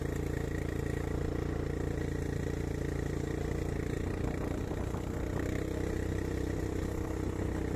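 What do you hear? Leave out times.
ATV quad bike engine running steadily while riding over desert sand.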